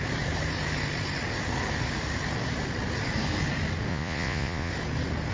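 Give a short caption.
Self-serve car wash high-pressure wand spraying rinse water onto a soap-covered car: a steady hiss and spatter of water on the car body.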